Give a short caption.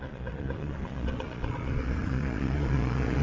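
City street ambience.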